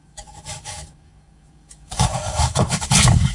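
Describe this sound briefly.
Kitchen knife cutting slabs off the sides of a large Korean radish on a wooden cutting board.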